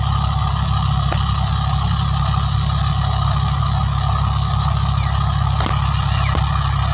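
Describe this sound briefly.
Mahindra tractor's diesel engine running steadily as it pulls a rotavator through the soil, with a few sharp clicks.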